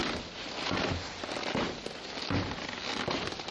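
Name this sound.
footsteps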